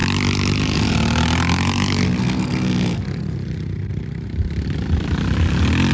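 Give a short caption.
Dirt-bike engines revving and easing off as riders lap a tight dirt flat-track course, the sound swelling and fading again and again as the bikes pass close by and move away.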